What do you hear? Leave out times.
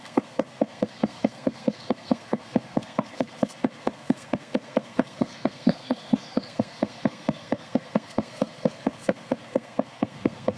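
Meat cleaver chopping raw chicken into mince on a wooden tree-stump block.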